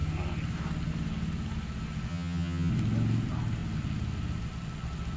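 A low, steady mechanical hum that swells slightly in the middle.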